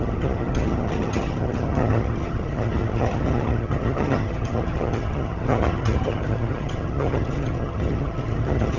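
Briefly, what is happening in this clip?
A 1964-built ex-Tokyu 7000-series electric railcar (Konan Railway DeHa 7155) running along the line, heard from inside the car. There is a steady low rumble from the wheels and running gear, with clicks as the wheels pass over rail joints.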